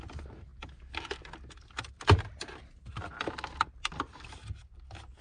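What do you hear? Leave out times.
Irregular plastic clicks and scrapes as a flat-blade screwdriver pries at the centre-console trim panel of a 2011 Porsche Panamera 4S.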